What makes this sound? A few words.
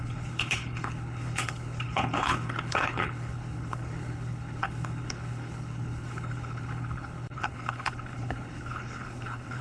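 hum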